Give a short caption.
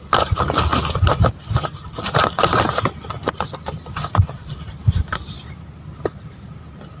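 Fresh banana leaves rustling and crackling as they are folded into a parcel and tied with a strip of banana-stalk fibre, in an irregular run of scrapes and sharp crinkles.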